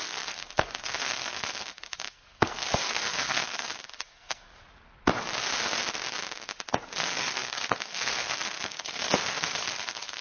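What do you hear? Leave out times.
Firework batteries firing gold-tailed comets.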